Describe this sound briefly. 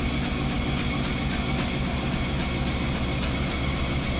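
Treadmill running steadily: an even motor hum and belt noise.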